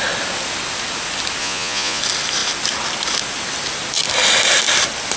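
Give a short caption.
Hand handling noise as a wire electrode is pushed into iron sand in a ceramic mug.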